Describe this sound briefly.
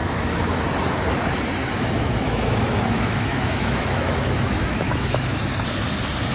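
Steady outdoor street noise: road traffic with wind buffeting the microphone, mostly a low rumble.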